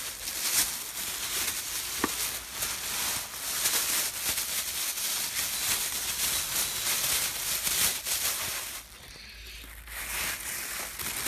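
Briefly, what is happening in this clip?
Plastic packaging wrap crinkling and rustling as it is pulled and handled.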